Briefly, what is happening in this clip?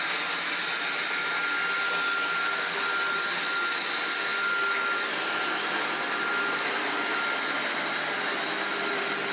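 iRobot Roomba 530 robot vacuum running as it cleans: a steady whirr from its vacuum motor and brushes, with a constant high-pitched tone over it and a few faint clicks along the way.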